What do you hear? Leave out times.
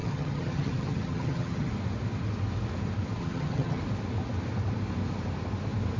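Steady low rumble of a car's engine and tyres on a paved road, heard from inside the moving car.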